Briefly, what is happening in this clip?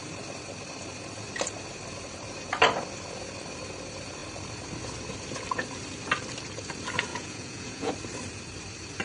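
Stew broth boiling in a metal pot on a gas stove: a steady bubbling hiss with scattered sharp clicks and pops.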